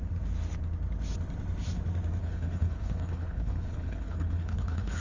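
Can-Am Outlander ATV's V-twin engine idling steadily with a low rumble. About four and a half seconds in, a rising hiss swells up over it.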